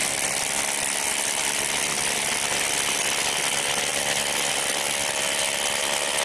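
Cordless Ryobi pneumatic hammer drill boring a masonry bit into hard, set concrete, running steadily without a break with a motor whine over the hammering, the bit going in easily.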